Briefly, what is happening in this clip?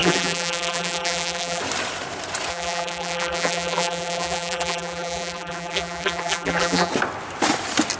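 Trash being rummaged through in a dumpster.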